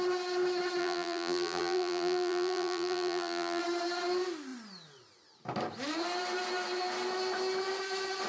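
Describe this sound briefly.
An angle grinder with a flap disc runs steadily, sanding the wooden blade of a cricket bat.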